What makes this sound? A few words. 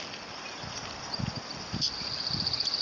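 insects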